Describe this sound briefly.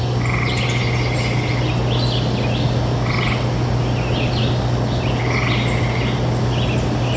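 LG Inverter V ductless mini-split outdoor unit running, its inverter compressor and condenser fan giving a steady low hum, with birds calling and chirping in the background.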